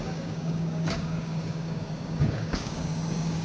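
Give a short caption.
Automatic fly ash brick press with a 120-ton hydraulic ram running: a steady hum from the hydraulic drive, broken by a few sharp metallic knocks and clanks as the mould lifts off the freshly pressed bricks.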